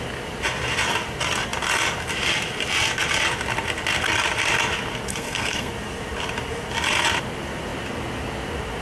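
A log of cookie dough rolled in granulated sugar in an enamel tray: gritty scraping and rustling of sugar crystals against the dough and tray, in uneven bursts for about seven seconds.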